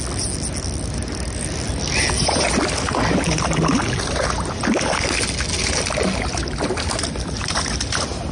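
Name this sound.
fish splashing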